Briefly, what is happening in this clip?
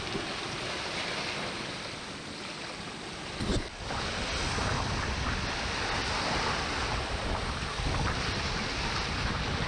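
Sea waves breaking and washing up a pebble beach, swelling and ebbing, with wind buffeting the microphone.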